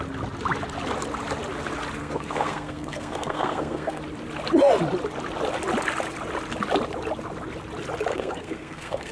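Shallow muddy water sloshing and splashing as several people wade and grope through it by hand, with small irregular splashes and drips throughout. One louder burst comes about four and a half seconds in.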